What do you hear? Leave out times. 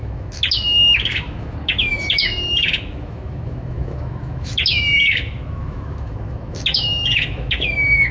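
Small caged songbirds, the birds Vietnamese keepers call 'sâu đầu đỏ', singing against each other.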